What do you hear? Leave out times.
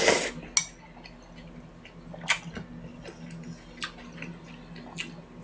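Eating pork noodle soup with chopsticks: small clicks and taps of the chopsticks against the bowl and plastic tray.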